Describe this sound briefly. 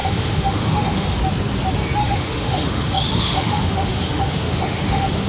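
Birds chirping: short high chirps come scattered throughout, over a steady, fast run of evenly repeated low notes and a low background rumble.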